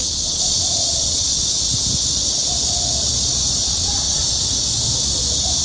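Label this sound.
insects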